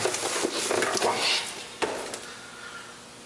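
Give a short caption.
Cardboard box and packing rustling and scraping as an air compressor is lifted out by hand.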